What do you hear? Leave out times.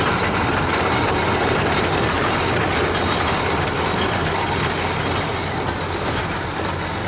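Three-cylinder Shay geared steam locomotive running past at close range.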